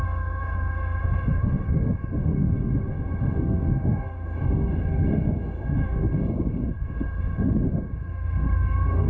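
Grade-crossing warning bell ringing steadily over a low rumble. From about three and a half seconds in, the distant horn of the approaching CSX freight locomotive sounds in two long blasts.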